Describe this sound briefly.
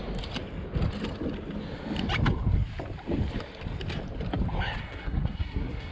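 Wind buffeting a small action-camera microphone as a low, uneven rumble, with a few sharp clicks and knocks from handling a fish and a metal lip-grip scale.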